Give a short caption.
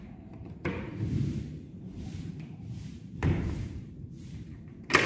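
Four sharp bangs.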